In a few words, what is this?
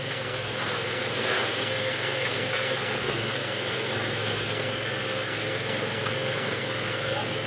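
tank engine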